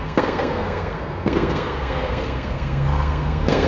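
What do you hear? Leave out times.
Tennis rally.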